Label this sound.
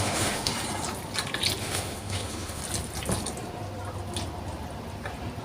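dough mixing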